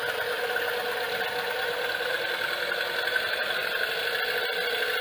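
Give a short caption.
Model BB301 diesel locomotive running steadily along the track, its small electric motor and wheels making a continuous running noise as it pulls a train of wagons. The locomotive has been freshly repaired and is running smoothly.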